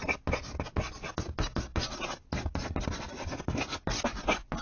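Chalk scratching on asphalt in quick, irregular strokes, the sound of words being written out.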